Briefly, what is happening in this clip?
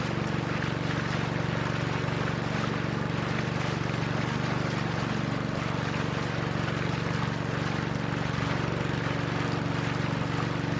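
Long-tail boat engine running steadily at speed, a deep drone under a broad hiss.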